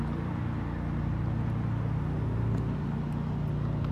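A steady low engine drone running at constant speed, over a haze of outdoor background noise.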